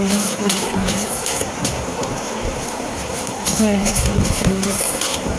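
A deck of tarot cards shuffled by hand: an irregular run of soft clicks and flicks as the cards slide and tap together. A low voice-like tone recurs behind it a few times.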